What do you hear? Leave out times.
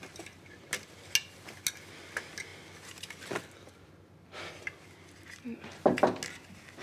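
Glassware and crockery being handled: a dozen or so light clinks and knocks, irregularly spaced, as a glass of water is got ready.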